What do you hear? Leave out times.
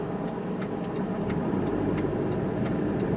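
Car engine and road noise heard from inside the cabin during a slow drive.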